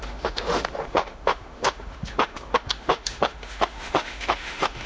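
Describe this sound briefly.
Close-miked eating: a long slurp of a mouthful of noodle-like strands drawn off a skewer.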